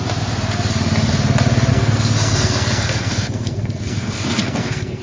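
A road vehicle's engine passes on the street, growing louder to about the middle and then fading away. A few light clicks and a sharp knock come near the end.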